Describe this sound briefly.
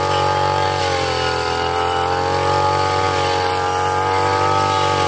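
Backpack brush cutter engine running at high speed while its circular blade cuts through grass and brush.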